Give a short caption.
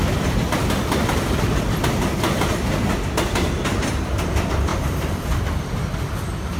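An R62A subway train running into an elevated station.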